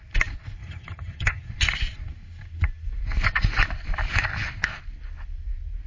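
Irregular clicks, knocks and scraping for about five seconds, over a steady low wind rumble on the microphone during a chairlift ride.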